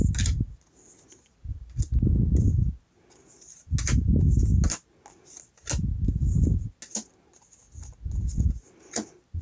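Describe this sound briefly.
Tarot cards being dealt one by one onto a wooden tabletop.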